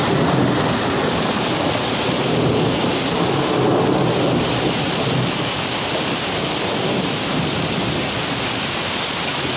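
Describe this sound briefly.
Torrential rain pouring steadily, an even hiss.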